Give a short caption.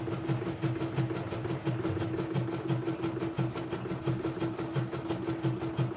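Portable single-needle computerized embroidery machine stitching out a design at a steady pace: a fast, even clatter of needle strokes over a steady motor hum. It is a test stitch-out after repair of a bobbin case that kept jumping.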